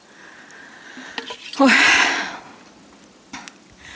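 A woman lets out a short, loud breathy sigh with a voiced 'nu' about two seconds in, fading over about half a second; the rest is quiet.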